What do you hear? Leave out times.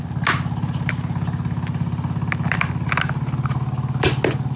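Sharp clicks and knocks of plastic and rubber parts being handled on a child's plastic bicycle wheel as a rubber hub cap is fitted. The knocks are scattered, about half a dozen of them, over a steady low hum.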